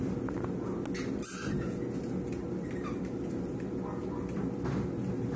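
Yorkshire terrier puppies playing tug-of-war with a rope: a short, high squeal about one and a half seconds in, and a few sharp knocks, one about a second in and one near the end.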